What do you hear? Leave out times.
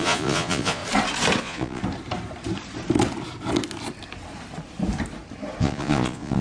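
Packaging being handled: plastic wrap crinkling and styrofoam packing inserts rubbed, scraped and knocked, in irregular rustles and clicks.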